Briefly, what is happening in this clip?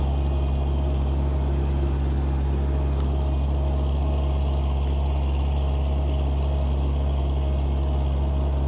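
Mobility Dipper 4x4 loader's engine running steadily as the machine drives along, with a thin steady whine above the low engine note.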